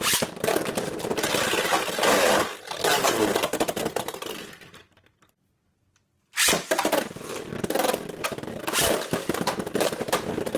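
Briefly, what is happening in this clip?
Buster Xcalibur and Vise Leopard Beyblade Burst tops spinning in a Takara Tomy B-09 stadium, grinding across the plastic floor and clashing against each other and the clear wall. The sound comes in three rounds with dead-silent cuts between them. Each round opens with a sharp clack, and the rattle fades as the tops slow down.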